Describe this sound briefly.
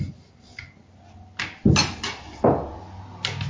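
A wooden rolling pin knocking and clacking against a granite countertop while wheat-dough rounds are rolled out.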